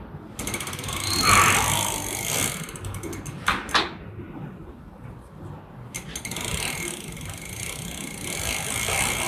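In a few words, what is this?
bicycle freewheel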